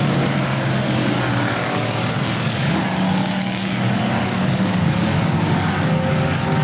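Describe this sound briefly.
Vintage race cars, mostly American V8s such as Shelby Mustang GT350s, Corvettes and Cobras, running hard through a corner. Their engines overlap in a continuous sound, with pitches rising and falling as the cars accelerate, shift and pass by.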